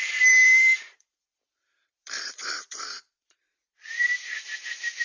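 A man coughing and clearing his throat into his hand, close to the microphone, in three loud bursts. The first burst is about a second long, the second is three short coughs, and the last is longer. The first and last bursts carry a high whistling tone.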